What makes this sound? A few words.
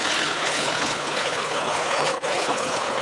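engine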